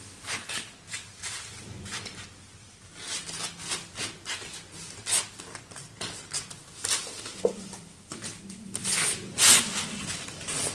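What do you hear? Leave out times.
Tarot cards being shuffled and handled.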